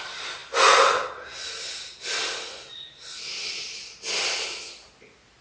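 A man breathing heavily, several deep breaths in and out about a second apart, catching his breath after a set of ab exercises.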